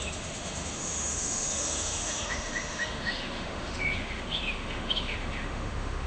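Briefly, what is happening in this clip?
Many birds chirping and calling from the forest.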